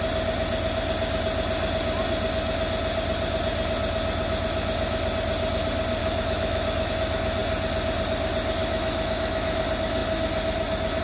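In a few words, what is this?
diesel locomotive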